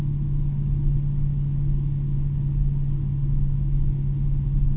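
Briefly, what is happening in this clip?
Dodge Challenger Hellcat's supercharged 6.2-litre HEMI V8 cruising at highway speed, heard inside the cabin as a steady engine drone over low road rumble.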